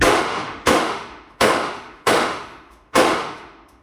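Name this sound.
pistol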